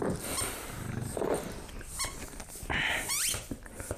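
Small dog at play, making short high squeaks, the loudest a rising squeak near the end, over light rustling.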